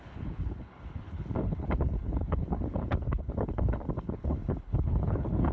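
Wind buffeting the microphone, and from about one and a half seconds in, footsteps on beach pebbles: rapid, irregular clicks of stones knocking together.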